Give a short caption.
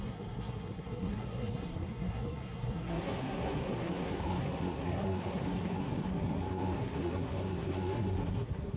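Small fishing boat's engine running steadily under way, with water rushing past the hull and wind buffeting the microphone. The mix changes abruptly several times.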